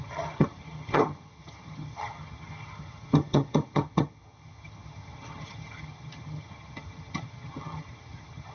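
Knocks from handling a black metal coinbox frame and panel on a work table: one sharp knock about half a second in, the loudest, then five quick knocks in under a second around the middle.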